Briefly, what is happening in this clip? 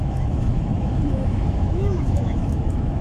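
Steady road and engine rumble heard from inside a moving vehicle at speed, with faint indistinct voices in the background.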